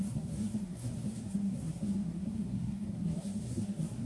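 Crochet hook drawing wool yarn through stitches: soft, faint rustling strokes about every half second. A low steady hum runs underneath.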